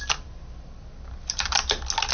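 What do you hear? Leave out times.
Typing on a Razer Huntsman Elite's clicky opto-mechanical key switches: a fast, continuous clatter of key clicks.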